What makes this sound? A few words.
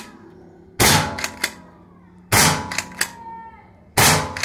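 air rifle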